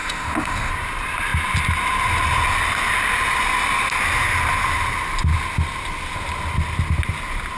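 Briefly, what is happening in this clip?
Mountain bike rolling fast over wet pavement and brick paving: a steady rush of tyre and air noise, broken by irregular sharp clicks and low knocks as the bike jolts over bumps and edges.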